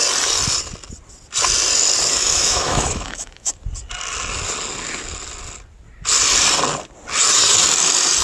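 WLtoys K989 1/28-scale RC car's small electric motor and gears whirring in about five short bursts as the throttle is applied and released, with its tyres on rough tarmac. It is running on a low-charge 2S battery.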